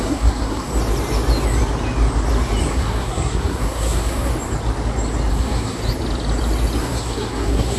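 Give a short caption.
Outdoor ambience: faint birdsong and chirps over a steady low rumble.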